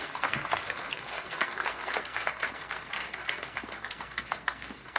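Small club audience applauding, a dense patter of hand claps that slowly thins out toward the end.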